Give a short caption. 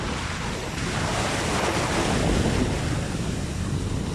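Wind buffeting the microphone over the wash of sea surf.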